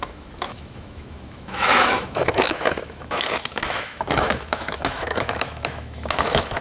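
Clear plastic packaging handled: a few sharp clicks, a stretch of crinkling about one and a half seconds in, then a run of sharp plastic clicks and crackles as a clear plastic blister tray is flexed.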